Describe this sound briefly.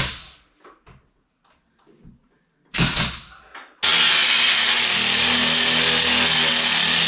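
Three short bursts of a power drill.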